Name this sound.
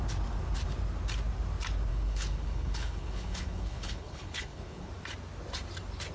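hoe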